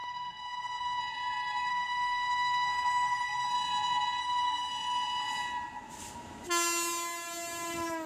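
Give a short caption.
Train horn of the Bengaluru Uday Express giving a long shrill blast as it approaches.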